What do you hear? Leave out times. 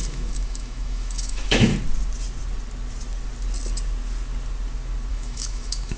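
Small metal jewelry findings, a jump ring, a toggle clasp and the silver wire-link beaded strands, clicking and clinking lightly as they are picked up and handled.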